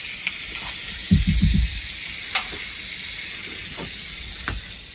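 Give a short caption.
Slices of Spam frying faintly in a cast iron skillet: a steady sizzle with scattered small pops.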